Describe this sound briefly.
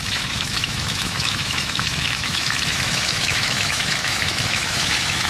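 Whole chicken frying in hot oil.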